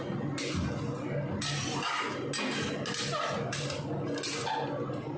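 Steel spatula scraping and clinking against a metal kadai while stirring a thick curry, in repeated strokes roughly once a second.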